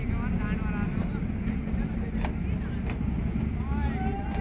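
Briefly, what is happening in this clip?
A diesel locomotive passes close by hauling a passenger train.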